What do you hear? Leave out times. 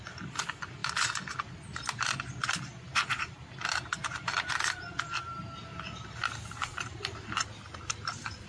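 Light clicks and taps at an irregular pace from a toy car being handled, over a low steady hum.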